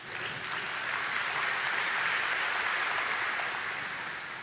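A soft, even hiss, like distant applause, that swells up over the first second or two and fades away near the end.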